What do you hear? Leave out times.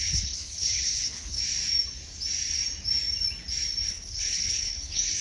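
Rural ambience of birds chirping, with insects faintly in the background.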